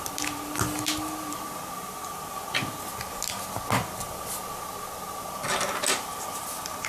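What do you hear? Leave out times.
Plastic K'nex pieces clicking as they are handled and snapped together by hand: scattered sharp clicks at irregular intervals.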